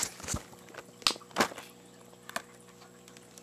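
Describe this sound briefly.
Irregular clicks, taps and scrapes of a plastic Blu-ray case being handled close to the microphone.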